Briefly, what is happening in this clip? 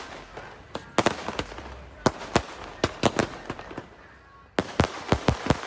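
Sky-shot aerial fireworks going off in an irregular string of sharp cracks and bangs over a steady crackle.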